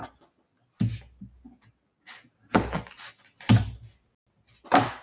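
A knife chopping through a cucumber on a paper plate: about five dull thuds, roughly a second apart, as the blade cuts down and strikes the plate.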